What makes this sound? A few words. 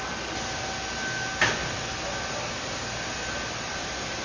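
room noise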